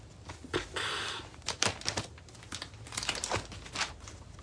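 Record sleeves rustling, crinkling and knocking as a hand rifles through a stack of records, with one longer rustle about a second in.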